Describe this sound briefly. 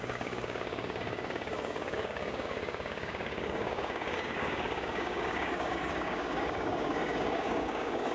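Helicopter flying overhead.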